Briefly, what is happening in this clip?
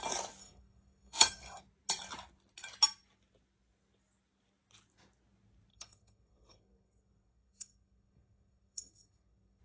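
Eating utensils clinking and scraping against a plate during a meal.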